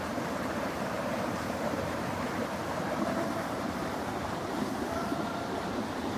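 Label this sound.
stream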